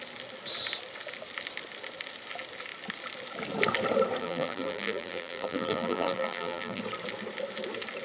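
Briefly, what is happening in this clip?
Scuba regulator breathing heard underwater: short hissing inhalations through the regulator and longer gurgling bursts of exhaled bubbles, repeating over several breaths.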